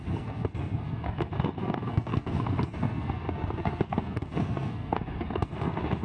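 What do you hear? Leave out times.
Aerial firework shells bursting in quick succession.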